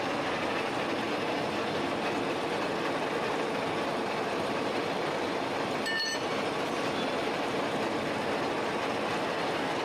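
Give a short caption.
Manual vertical milling machine running.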